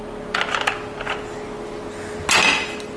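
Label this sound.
plastic game pieces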